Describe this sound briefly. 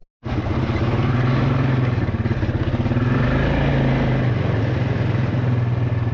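Quad bike (ATV) engine running steadily under way, heard from the rider's seat over a dirt track.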